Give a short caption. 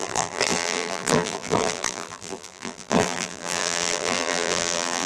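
Cardboard box being opened by hand: sharp taps and knocks of the lid and flaps.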